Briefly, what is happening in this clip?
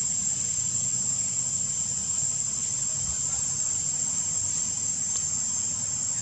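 A steady, high-pitched insect drone over a constant low rumble, with no break or change.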